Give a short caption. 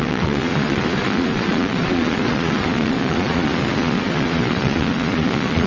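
Locomotive-hauled Chu-Kuang express coaches rolling out of the station, a steady noise of wheels on rail with a low hum that fades in and out.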